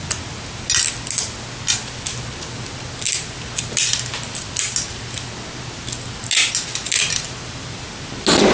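Small pieces of glass and hand tools clicking and clinking on a hard work surface: about a dozen short, sharp clicks spread irregularly, with one louder knock near the end.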